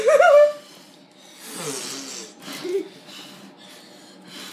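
A short wavering laugh, then about four hard breaths blowing out at trick relighting birthday candles that keep coming back alight, roughly one puff every second.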